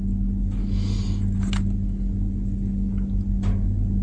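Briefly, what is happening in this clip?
A steady low hum, with a few faint, brief rustles and taps.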